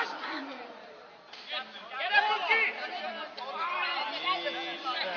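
Several men's voices chattering and calling out over one another, louder from about one and a half seconds in.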